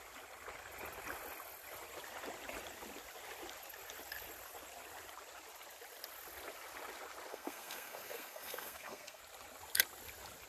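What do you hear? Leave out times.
Creek current running past a drifting kayak, a steady rushing of water.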